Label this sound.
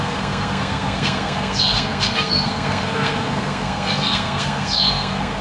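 finch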